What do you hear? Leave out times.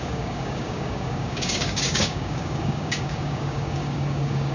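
Onboard running noise of a Nishi-Kyushu Shinkansen N700S Kamome train approaching a station: a steady rumble of wheels and air.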